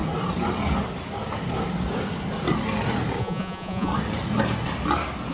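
Pigs in a pen grunting now and then, over a steady low hum.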